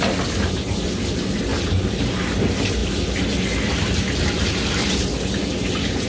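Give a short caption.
Handheld shower sprayer running, its water spraying over a wet dog's coat and splashing into the bathtub.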